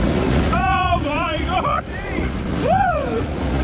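Wind rushing over the microphone and the rumble of a spinning Twist fairground ride, with riders whooping in short rising-and-falling calls about a second in and again near three seconds.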